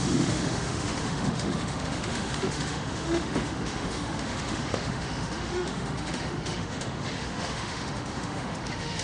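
A train of empty refrigerated boxcars rolling steadily past: a continuous rumble of steel wheels on the rails, with quick clicks as the wheels cross the rail joints.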